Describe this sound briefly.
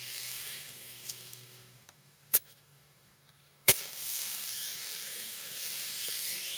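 A sharp click.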